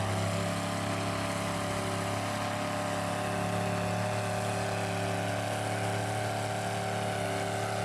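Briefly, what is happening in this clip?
Mud truck engine on tractor tires running hard and loud under load as the truck ploughs through a deep mud pit.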